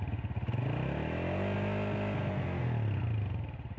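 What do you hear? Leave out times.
Kick-start Honda CG125's air-cooled single-cylinder four-stroke engine idling, blipped up and back down several times.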